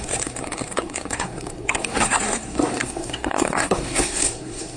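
A spoon scraping mascarpone out of its tub and knocking it off into the bowl: scattered scrapes and clicks, with a quick cluster of sharp clicks about three and a half seconds in.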